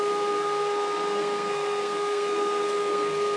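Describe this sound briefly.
Upright vacuum cleaner running steadily with a constant whine, its hose wand in use.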